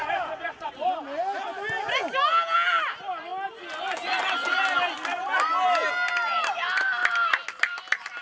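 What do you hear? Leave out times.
Several voices talking and calling out at once, with no single clear speaker.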